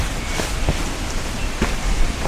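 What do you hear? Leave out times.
A hiker's footsteps on a sandy, stony walking track.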